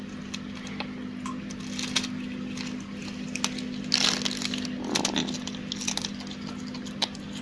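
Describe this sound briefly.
A kitten chewing and crunching food scraps, with the black plastic bin bag crinkling as it pulls at the food.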